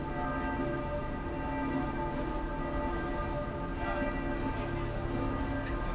cologne, am hof, domglocken
domglocken abends reflektiert vom carlton haus inmitten des regen altstadtpublikum verkehrs
soundmap nrw - weihnachts special - der ganz normale wahnsinn
social ambiences/ listen to the people - in & outdoor nearfield recordings
am hof, vor carlton haus